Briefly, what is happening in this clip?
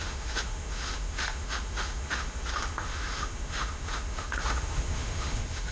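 Light, irregular scratching and clicking of a wooden craft stick spreading paste over a plastic deer ear liner, together with gloved hands handling it, over a steady low hum.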